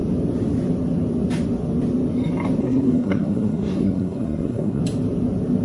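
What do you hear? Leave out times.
Steady low rumble of a blacksmith's forge running, with a few light clinks of steel tongs and hammer against the anvil.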